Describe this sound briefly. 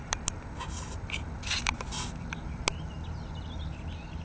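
Steady low rumble of a car heard from inside its cabin.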